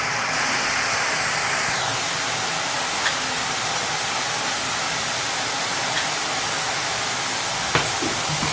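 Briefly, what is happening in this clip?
Besan sev deep-frying in hot oil in an iron kadhai over a high gas flame: a steady sizzle that eases a little as it goes, with a few faint clicks.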